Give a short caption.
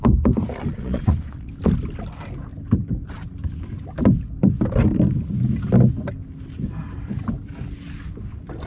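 Irregular knocks and thumps on a small fishing boat, water slapping the hull and gear clattering while a fish is reeled in and handled on deck, over a faint steady hum.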